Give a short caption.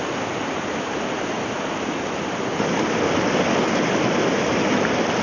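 River rapids rushing over boulders.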